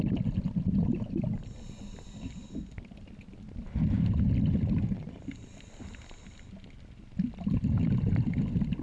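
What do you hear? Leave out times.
A scuba diver breathing on a regulator, heard underwater.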